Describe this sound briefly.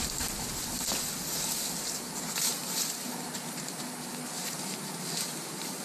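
Spruce boughs rustling and their twigs crackling as they are handled and laid onto a lean-to's pole frame, with scattered sharp clicks throughout.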